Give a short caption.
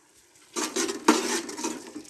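Metal ladle stirring and scraping a thick tomato-onion masala around an aluminium pot, with a few sharp clinks against the pot.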